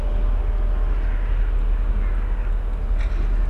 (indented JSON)
{
  "title": "Beermannstr., Berlin, Deutschland - preparation for demolition",
  "date": "2015-03-25 10:40:00",
  "description": "trees, ponds, gardens and allotments have vanished. workers prepare a house for demolition. the space is required by the planned motorway / Autobahn A100.\n(Sony PCM D50, DPA4060)",
  "latitude": "52.49",
  "longitude": "13.46",
  "altitude": "39",
  "timezone": "Europe/Berlin"
}